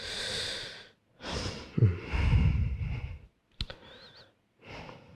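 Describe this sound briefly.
A teenage boy breathing and sighing into a close podium microphone.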